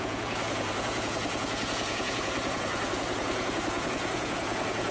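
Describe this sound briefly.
UH-1J utility helicopter running steadily, its two-blade main rotor beating and its turbine engine droning without letup.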